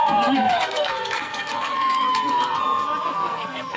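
A group of people calling out long, drawn-out shouts together in overlapping voices, loudest in the first second and then dying down, with scattered sharp claps or knocks.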